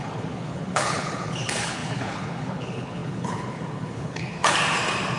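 Doubles badminton rally in an echoing hall: rackets striking the shuttlecock with sharp cracks, several times, the loudest hit about four and a half seconds in, with short squeaks of shoes on the court mat between the shots.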